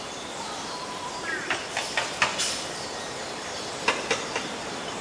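Paper sheets being handled, giving a few short, crisp crackles in two clusters, about one and a half seconds in and again about four seconds in, over a faint steady outdoor background.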